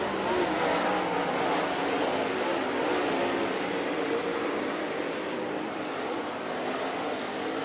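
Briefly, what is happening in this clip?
A field of dirt late model race cars racing around a dirt oval. Their V8 engines blend into a loud, steady roar whose pitch keeps wavering up and down.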